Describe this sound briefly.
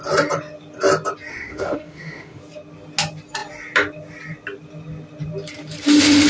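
Fabric scissors snipping through blouse cloth in a series of short cuts, trimming the seam allowance after the first stitching.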